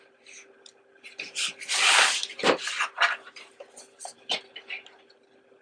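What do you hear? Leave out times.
Paper handling.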